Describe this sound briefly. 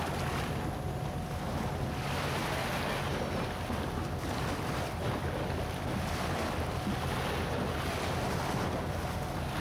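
Wind buffeting the microphone and small waves washing against a seawall.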